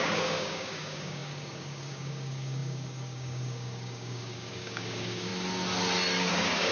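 Electric motor of a handheld wood router running on a test, its pitch shifting and rising for a while near the end. It runs smoothly with no catch heard, though the armature shows wear from rubbing against the stator.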